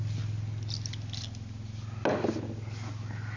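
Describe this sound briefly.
A few short hisses from an aerosol lubricant spray can.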